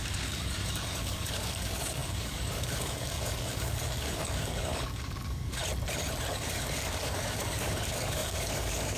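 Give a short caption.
Radio-controlled rock crawler on an Axial SCX10 chassis driving over gravel and loose crushed rock.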